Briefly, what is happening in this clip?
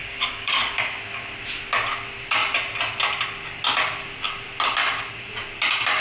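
Irregular metallic clicks and knocks as the clamps and fittings of a hydraulic butt fusion machine are handled and an HDPE pipe is set in them, over a faint steady hum.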